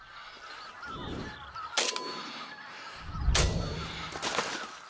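Geese honking overhead, with two loud shotgun shots about a second and a half apart, the second carrying a deep thump.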